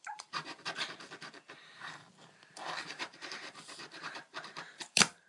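A Tech Deck fingerboard scraping and rolling over a hard surface, then one sharp clack about five seconds in, the loudest sound.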